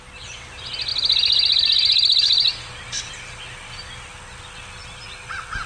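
A songbird's fast trill: one even run of high, rapidly repeated notes lasting about two seconds, growing louder and then stopping abruptly. A few faint chirps follow.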